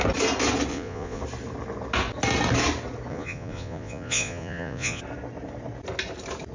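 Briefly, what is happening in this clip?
A metal spoon knocking and scraping against a cooking pot while stirring.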